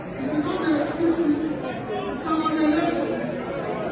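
Speech: a man talking into a microphone in a large hall, with chatter from the audience.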